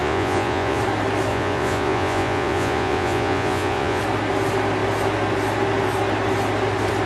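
Steady room hum with a held tone, and over it faint, evenly repeated strokes about three a second, fitting a grooming brush drawn through a dog's short double coat.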